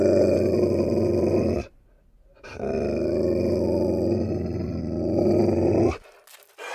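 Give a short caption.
A dog growling: two long, low growls.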